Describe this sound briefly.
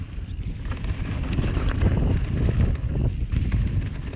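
Mountain bike descending a loose gravel and slate trail: tyres crunching and the bike rattling over stones, with wind buffeting the microphone throughout.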